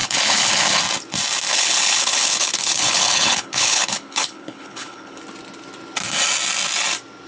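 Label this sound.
air tool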